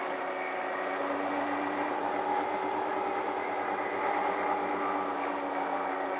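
Twin electric motors and propellers of a radio-controlled plane in flight, heard from its onboard camera: a steady whine with a slight waver in pitch.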